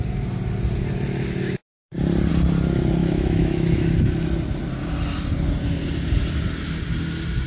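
A small engine running with a steady low hum, cut off for a moment about one and a half seconds in, then slowly fading toward the end.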